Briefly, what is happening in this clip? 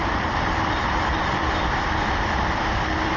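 Steady background noise, an even hiss over a low rumble, with no distinct events.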